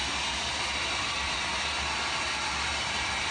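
Hand-held hair dryer blowing steadily on damp hair: an even rush of air with a thin steady whine in it.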